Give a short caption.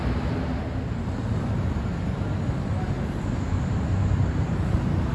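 Steady low rumble of background noise, unchanging, with no distinct events.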